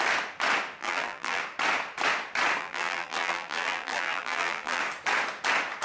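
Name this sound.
applause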